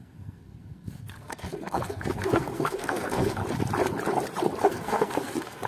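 Water splashing and trickling as a muddy plastic toy animal is rinsed and rubbed by hand. The splashing starts about a second in and goes on in a busy, irregular way until just before the end.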